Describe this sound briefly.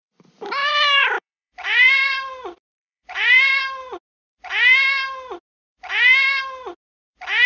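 Recorded domestic cat meows played from a cat-sounds app.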